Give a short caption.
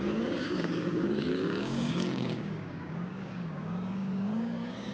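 Two drift cars sliding in tandem, their engines revving up and down in quick, repeated swings, with tyres screeching under the slide.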